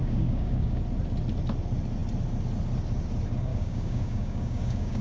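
Fishing boat's engine running steadily, a low drone.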